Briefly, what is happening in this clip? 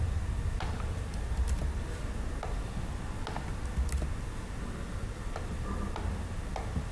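Computer mouse clicking now and then: about ten sharp single clicks at uneven intervals, over a low steady background hum.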